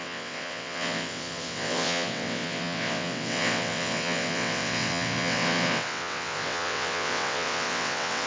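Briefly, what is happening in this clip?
Land Rover Defender ploughing through deep muddy water ruts: water and mud splashing and spraying against the body, with the engine note rising and falling underneath.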